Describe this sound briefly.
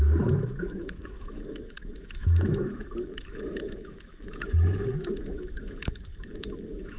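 Sea water splashing against a camera at the surface.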